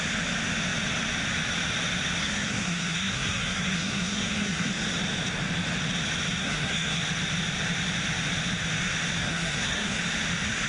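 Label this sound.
wind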